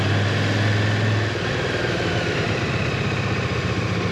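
KTM 1290 Super Duke GT's V-twin engine running at low speed with an even, pulsing beat; its deeper, louder note eases off a little about one and a half seconds in.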